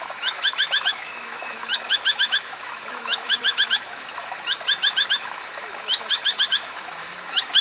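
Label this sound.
bird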